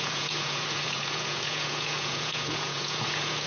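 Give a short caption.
Skin-on pork belly slices frying in shallow oil in a nonstick pan: a steady sizzle with scattered pops and crackles from the skin.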